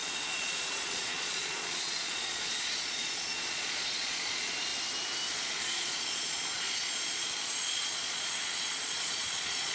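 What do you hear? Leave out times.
Twin General Electric F404 turbofan engines of Blue Angels F/A-18 Hornets running on the ground, a steady loud jet whine. Several high whines rise slowly in pitch one after another as the engines spool up.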